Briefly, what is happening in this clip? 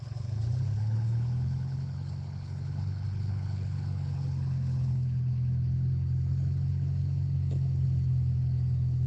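Off-road vehicle's engine running at low revs.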